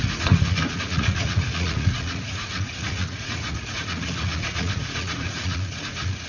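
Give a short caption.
Homemade magnet-engine rig, a stack of disc magnets on a shaft with a chain and sprocket, running with a fast mechanical clatter.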